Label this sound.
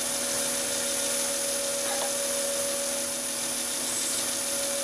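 lathe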